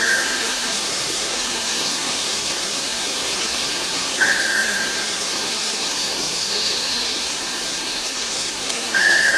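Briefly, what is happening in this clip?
Birdsong over a steady, even background hiss.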